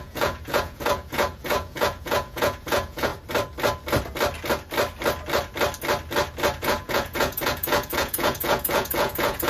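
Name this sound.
ceiling fan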